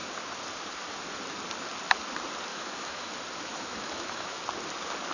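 Light rain falling as a faint, even hiss, with a few single drops ticking close by, the loudest about one and a half seconds in.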